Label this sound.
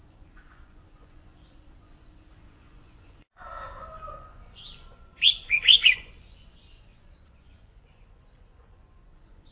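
bulbul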